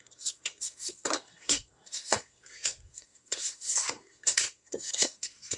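Oracle cards from the Kruk Oracle deck being drawn and laid out one by one: a string of short, irregular clicks and slides of card on card, with a longer rub about three and a half seconds in.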